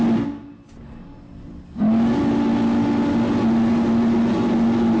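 Norfolk & Western 611's Hancock long-bell chime steam whistle: a brief toot right at the start, then a long steady blast from about two seconds in, each sounding as a chord of several tones. These are the closing short and long of the two-long, short, long grade-crossing signal.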